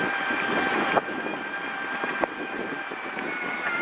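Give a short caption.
City street ambience: steady traffic noise with wind on the microphone.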